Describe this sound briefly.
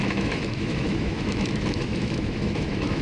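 Mine-train roller coaster running along its steel track at speed, heard from a camera riding on the train: a loud, steady rumble with scattered sharp clicks.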